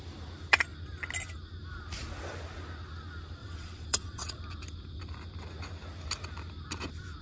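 Scattered light clicks and clinks of a stainless-steel hand coffee grinder being handled and taken apart, about six sharp ones spread through, the loudest about half a second in.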